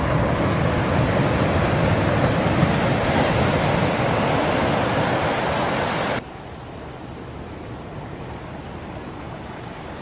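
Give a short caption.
Ocean surf washing up a beach: a steady rush of breaking waves and foam.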